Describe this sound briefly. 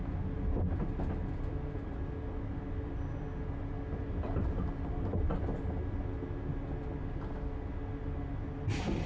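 JR East 651-series train standing at a station, its equipment humming steadily.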